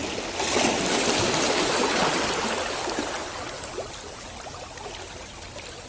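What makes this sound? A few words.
waves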